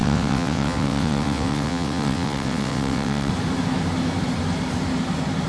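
Large McQuay rooftop air-conditioning unit running with a steady low mechanical hum.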